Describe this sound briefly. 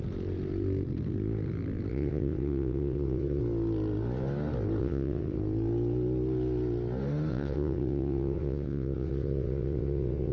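Pit bike engine racing on a dirt motocross track, heard from on the bike: the revs climb and fall again and again as the throttle is worked through straights, jumps and corners.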